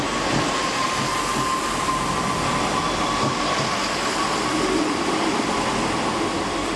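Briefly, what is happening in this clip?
Diesel multiple-unit trains running through a station, one moving off and another arriving. The engines and wheels on rail make a continuous rumble.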